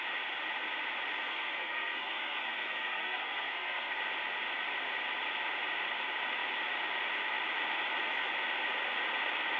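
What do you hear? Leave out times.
R-390A tube communications receiver's speaker putting out steady hiss and static as the set wakes up on reduced line voltage from a variac, with two faint steady tones in the noise. The hiss grows slightly louder.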